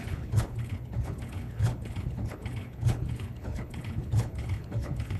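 Bessemer two-cycle gas engine with a flyball governor running, firing with a regular sharp beat about every one and a quarter seconds, lighter clicks between the beats, over a low hum.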